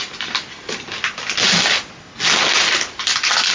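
Packaging rustling and crinkling as items are handled. Light clicks and taps come first, then two louder bouts of rustling, the second the longer.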